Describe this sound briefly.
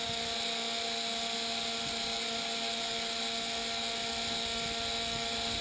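Homemade turbocharger-based gas turbine running steadily at speed.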